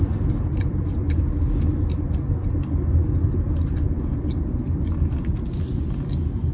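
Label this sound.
car interior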